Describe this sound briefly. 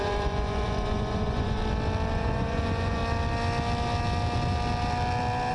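Formula Junior racing car's engine heard onboard at racing speed, its pitch swinging as the driver works the throttle and gears.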